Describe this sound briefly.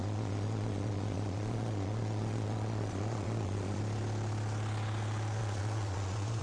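Cessna 172's piston engine and propeller droning steadily in flight, heard from inside the cabin.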